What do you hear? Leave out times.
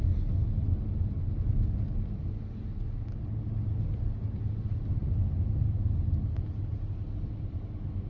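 Steady low road and engine rumble inside the cab of a 2024 GMC Duramax diesel pickup cruising on a wet road, with a few faint clicks.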